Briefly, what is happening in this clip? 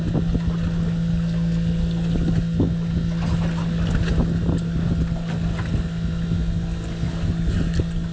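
Boat engine idling with a steady low hum, wind buffeting the microphone, and scattered light knocks on the boat.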